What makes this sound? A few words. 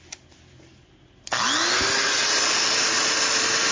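electric drill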